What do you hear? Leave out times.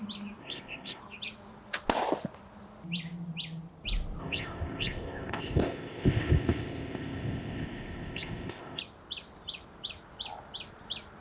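A few sharp cracks as a homemade bamboo slingshot shoots iron-rod arrows, some heard as quick double snaps.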